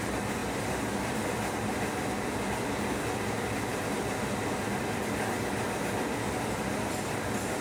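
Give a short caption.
GDS-100 spring coiling machine running steadily, feeding wire through its rollers and coiling a heavy rolling-door spring. The sound is a continuous mechanical din with several steady hums and no pauses.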